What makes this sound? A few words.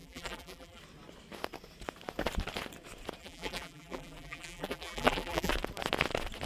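footsteps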